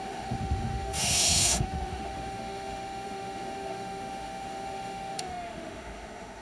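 Motorised lapidary flat lap running with a steady whine. About a second in, a quahog shell is pressed briefly against the spinning abrasive disc with a loud grinding hiss. Near the end a click comes and the motor's whine falls in pitch as it winds down.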